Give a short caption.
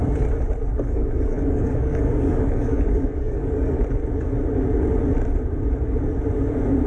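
Loud, steady wind rush over a bike-mounted camera's microphone while riding at racing speed, with a low drone underneath.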